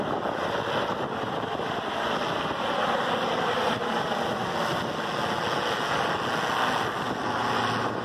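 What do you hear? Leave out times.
Sikorsky S-76 helicopter's turbine engines and rotor running at take-off power as it lifts off and climbs away overhead: a loud, steady turbine whine over rotor thrum.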